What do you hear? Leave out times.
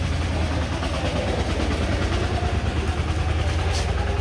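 An engine running steadily, a loud low rumble, with faint background voices.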